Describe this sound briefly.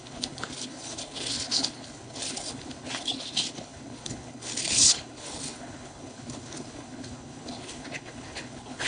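Painted watercolor paper being torn by hand in slow, short rips with pauses between them.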